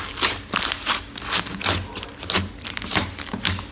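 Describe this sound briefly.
White slime studded with small colourful beads, squeezed and kneaded by hand, giving quick irregular clicks and crackling pops as air pockets in it burst.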